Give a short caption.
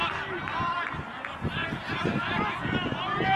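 Several voices shouting and cheering over one another at a lacrosse game.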